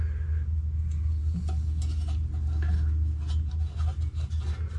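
Light metallic clicks and scrapes of steel washers and nuts being put on by hand and spun onto the studs of a VW Beetle generator fan housing, scattered irregularly over a steady low hum.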